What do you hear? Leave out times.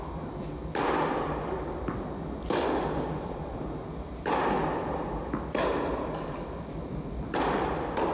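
Tennis ball being struck back and forth in a rally.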